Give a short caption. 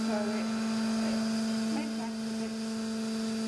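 Electric motor and hydraulic pump of a 1998 Boy 22 D injection moulding machine running steadily, a constant hum with a whine above it.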